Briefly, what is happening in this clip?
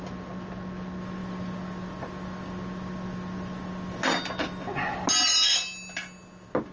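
Tire levers and the wheel rim knocking and clinking as a motorcycle tire is levered off its rim.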